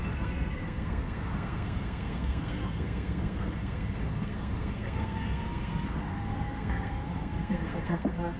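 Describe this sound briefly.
Cabin noise of a Boeing 777-300ER taxiing after landing: a steady low rumble from the engines at idle and the wheels rolling, with faint passenger voices in the background.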